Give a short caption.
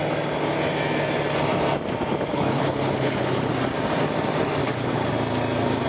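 Honda Rancher ES 350 ATV's single-cylinder four-stroke engine running under way, its pitch shifting now and then as the rider changes speed. A heavy rush of wind and road noise sits over it on the microphone.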